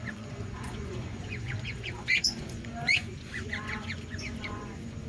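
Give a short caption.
Ducklings peeping repeatedly while they feed on scattered grain: many short, high chirps from several birds, a few of them loud.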